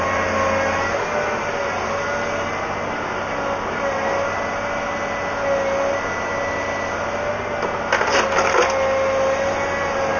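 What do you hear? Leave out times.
Volvo tracked excavator with a hydraulic demolition grab running steadily, a slightly wavering whine over a low engine drone.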